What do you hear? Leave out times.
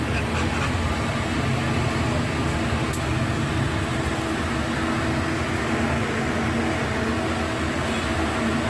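Steady, loud mechanical drone with several held tones underneath.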